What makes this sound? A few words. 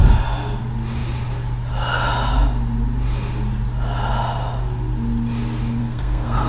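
breathing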